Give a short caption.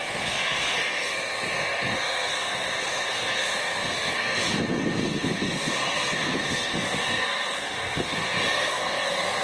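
De Havilland DHC-3 Turbine Otter's turboprop engine and propeller on a ski-equipped takeoff run.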